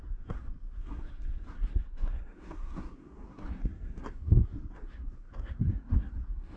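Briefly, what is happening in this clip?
Footsteps of a person walking on a snow-covered path.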